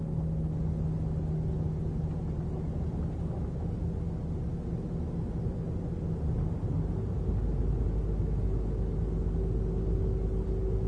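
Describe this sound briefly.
Heavy truck cab interior while driving: a steady diesel engine drone with road noise.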